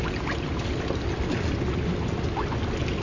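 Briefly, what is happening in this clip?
Steady low rumble of a small fishing boat sitting on the water, with scattered light knocks and ticks.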